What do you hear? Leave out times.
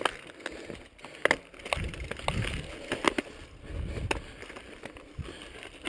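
Mountain bike clattering and rattling over a rough rocky dirt trail, with repeated sharp knocks from the bike and tyres hitting rocks.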